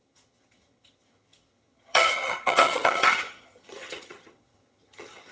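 Metal loaf pan and serving plate clattering against each other and the stone countertop as the pan is turned over onto the plate: a loud clatter about one and a half seconds in, then two lighter knocks as the upturned pan is settled.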